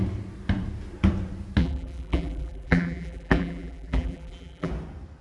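Footsteps climbing stone stairs and stepping onto a stone floor: about nine sharp steps, nearly two a second, each with a short echo, stopping about four and a half seconds in.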